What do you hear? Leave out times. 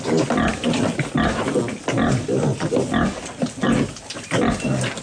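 A sow and her piglets grunting as the piglets suckle.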